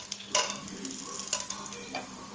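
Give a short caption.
Whole spices (peppercorns, cardamom pods, cinnamon and star anise) sizzling in a little hot ghee in a non-stick pot.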